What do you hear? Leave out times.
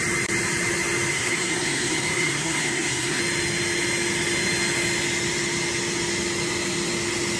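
Steady whirring hiss of a running electric motor or blower.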